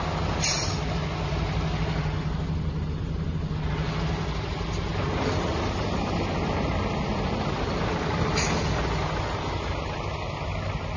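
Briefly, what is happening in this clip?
MAN TGA 26.350's inline-six diesel engine running steadily with a constant low hum.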